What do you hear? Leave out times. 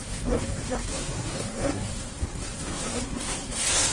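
An insect buzzing.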